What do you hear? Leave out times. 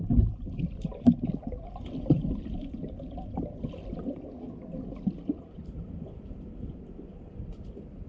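Water sloshing and gurgling around snorkellers at the surface, muffled for much of the time as if heard from just under the water.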